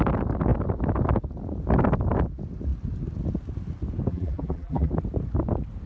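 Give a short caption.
Wind buffeting the microphone in irregular gusts on a rocky seashore.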